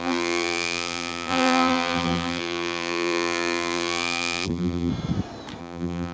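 Electric ducted-fan whine of a radio-controlled F/A-18 model jet in flight. Its pitch rises sharply just after the start, then steps between steady pitches, and it cuts off about four and a half seconds in. Low rumbling follows it.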